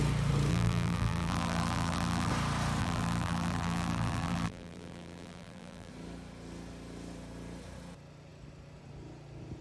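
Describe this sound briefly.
Electric arc welding on a steel truss frame.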